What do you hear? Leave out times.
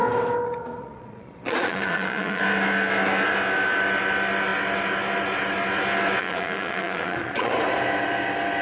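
MAS VRM 50 portable radial drilling machine running under power: a steady electric-motor and gear whine made of several held tones.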